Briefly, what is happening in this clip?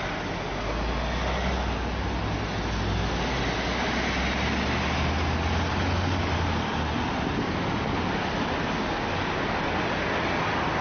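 City street traffic.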